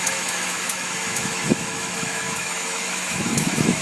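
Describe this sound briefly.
A felled shrub is dragged across the grass by a winch cable, its branches scraping and rustling and twigs cracking. Over it runs a steady motor hum.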